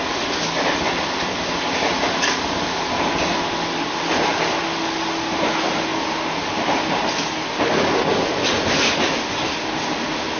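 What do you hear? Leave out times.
Tobu 1800 series electric train, motor car MoHa 1839, running at speed, heard from inside its vestibule deck.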